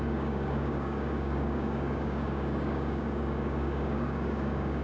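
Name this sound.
tractor engine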